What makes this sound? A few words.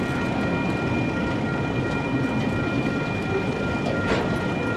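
freight train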